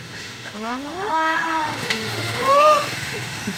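A drawn-out voice call that rises and then falls in pitch for about a second and a half, followed by a shorter rising call near the end.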